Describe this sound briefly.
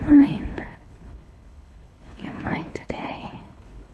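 A woman whispering softly close to the microphone in about five short phrases, with pauses between them.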